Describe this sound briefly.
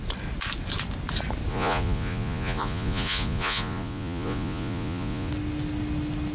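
Hands handling electrical cable, wire ends and a plastic terminal block, giving scattered sharp clicks, taps and rustles over a low steady background rumble.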